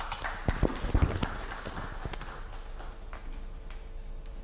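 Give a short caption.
Clip-on lapel microphone being handled and unclipped from clothing.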